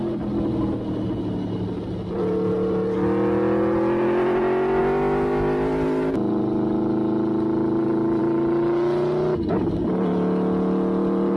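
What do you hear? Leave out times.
Aprilia Tuono V4 R's 1000 cc V4 engine through an Arrow GP race exhaust, ridden hard.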